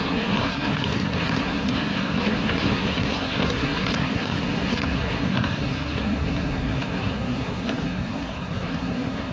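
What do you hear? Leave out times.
Model freight train running along the track: a steady crackling rumble of small wheels on the rails.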